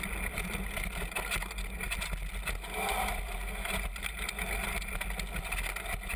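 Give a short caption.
Continuous rumble and rattle of a downhill mountain bike rolling fast over a dirt trail, picked up by a camera mounted low on the fork: knobby tyre on dirt and gravel, with frequent knocks and jolts from bumps.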